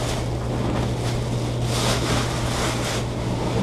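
A plastic bag crinkling and rustling as it is handled and opened, in a string of short crackles, over a steady low hum.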